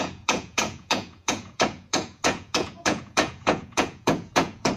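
Hammer striking overhead into a wooden roof rafter, a steady run of about seventeen even blows, roughly three a second.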